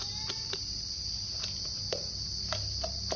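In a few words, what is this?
pounding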